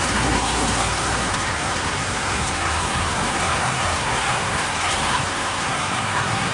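OO gauge model trains running on the layout: a faint, steady rolling hiss of wheels on rail, with occasional light clicks.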